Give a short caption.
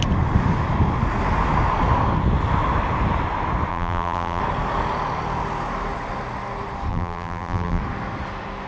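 Wind buffeting the microphone of a camera on a moving bicycle, a steady low rumble mixed with the noise of cars on the road alongside.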